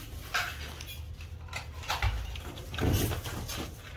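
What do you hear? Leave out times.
Scattered clicks and knocks of a plastic-and-metal electric iron body and a screwdriver being handled during assembly.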